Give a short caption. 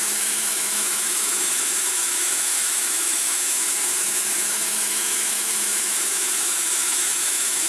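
Belt grinder running with a forged steel hammer head pressed against the abrasive belt.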